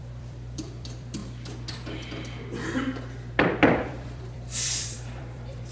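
Steady low hum, with a few faint clicks. Short loud bursts of voice come about three and a half seconds in, then a sharp hiss, then another loud burst near the end as a 118 kg barbell is pulled from the platform in a snatch.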